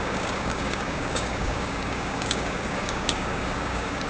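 Aquarium sump water trickling steadily as it drips through the holes of a drip tray onto polyester filter pads, with a few sharp ticks of single drips.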